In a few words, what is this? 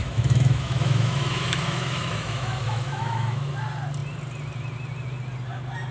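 vehicle engine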